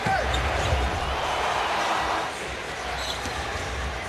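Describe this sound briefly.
A basketball being dribbled on a hardwood court over the steady noise of an arena crowd.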